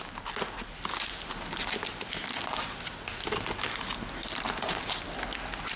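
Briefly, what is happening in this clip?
Clear plastic sleeve pages of a ring-binder postcard album being turned by hand, crinkling in a continuous run of irregular, quick rustles and light clicks.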